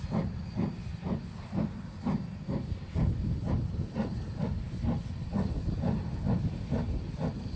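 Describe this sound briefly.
Steam locomotive A 428 working hard as it passes.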